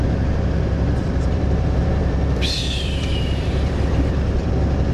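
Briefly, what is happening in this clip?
Semi truck's diesel engine running at low speed, heard from inside the cab as a steady low drone.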